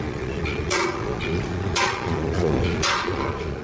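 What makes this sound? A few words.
knocking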